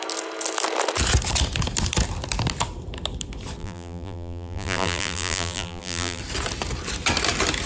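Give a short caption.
Clear plastic strawberry clamshell packaging crinkling and crackling as it is handled and opened, with tearing as the seal on its edge is pulled.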